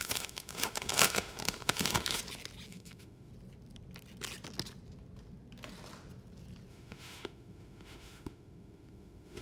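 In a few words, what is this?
card pack wrapper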